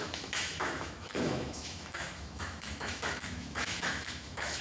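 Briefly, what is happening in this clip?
Table tennis rally: the ball clicks sharply off the paddles and bounces on the table in an irregular run of quick hits.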